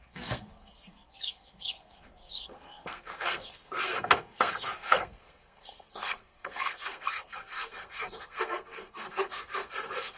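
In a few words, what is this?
scraping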